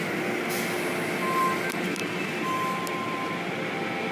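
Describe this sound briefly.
Automatic car wash heard from inside the car: a steady rush of water spray and machinery on the body and windshield, with a few sharp ticks.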